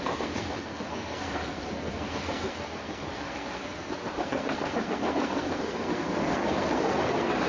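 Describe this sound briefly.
Freight train of covered hoppers and tank cars rolling past at a good clip: a steady rumble of steel wheels on rail with rapid clickety-clack over the rail joints.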